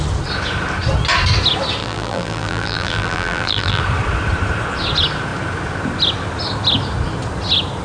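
Small birds chirping outdoors, short high notes repeated every half second to a second, over a low steady rumble of background noise. A single metallic clink sounds about a second in as the steel gate's latch is handled.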